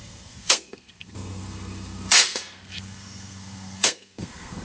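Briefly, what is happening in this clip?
Ruger 77/17 rifle firing .17 HMR rounds.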